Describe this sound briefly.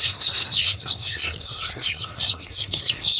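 Baby chicks peeping without a break, many short, high-pitched, downward-sliding peeps overlapping at once.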